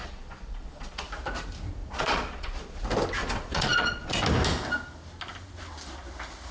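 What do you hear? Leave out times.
A panelled door being handled.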